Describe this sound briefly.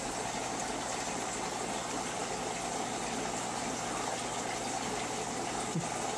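Aquarium filter running: a steady rush of circulating water with a faint low hum under it.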